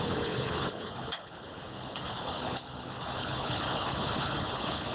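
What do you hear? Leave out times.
Egg pulao frying on a large iron griddle (tawa): a steady sizzling hiss with an occasional knock and scrape of a flat metal spatula, over a continuous wash of street traffic noise.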